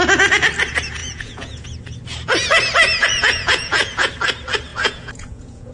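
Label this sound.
laughter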